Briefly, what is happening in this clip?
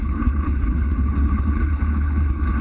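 Steady, loud rumble of wind buffeting an action camera's microphone during a fast descent, even throughout with no breaks.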